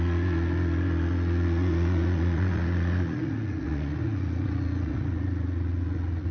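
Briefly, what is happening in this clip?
2004 Yamaha Kodiak 450 ATV's single-cylinder four-stroke engine running under way, its pitch rising and falling as the throttle is worked.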